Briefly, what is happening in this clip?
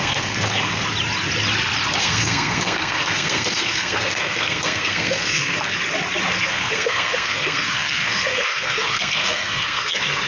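Oil sizzling under a gobhi paratha on a hot iron tawa: a steady crackling hiss full of small pops.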